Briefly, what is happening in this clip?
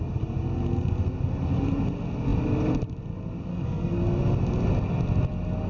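Diesel railcar accelerating away from a station, heard from inside the cabin: a steady low running rumble under a whine that climbs slowly in pitch as the train gathers speed.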